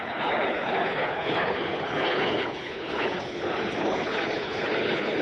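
Jet noise of a Kawasaki C-1 transport's two Pratt & Whitney JT8D turbofan engines as it flies past overhead, loud and steady, with a high whine that slowly falls in pitch.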